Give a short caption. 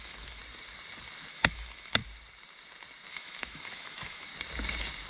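Wooden baton striking the spine of an ESEE Laser Strike knife, driving the blade through a wet madrone log. About fourteen sharp knocks.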